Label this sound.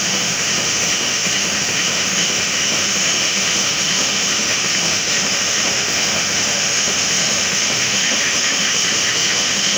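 winding machine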